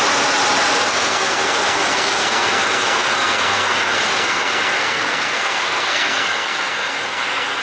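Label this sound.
freight train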